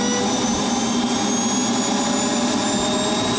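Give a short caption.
JetCat P120 model jet turbine starting up.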